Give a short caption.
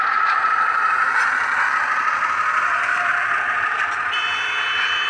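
DCC sound decoder in an OO gauge Ruston 48DS shunter playing its diesel engine sound through the model's small speaker, with the wagons' wheels running over the track.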